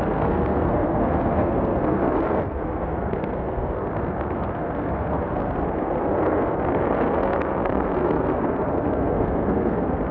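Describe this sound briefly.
Northrop Grumman GEM 63XL solid rocket booster firing in a horizontal static test: a continuous, steady roar of rocket exhaust.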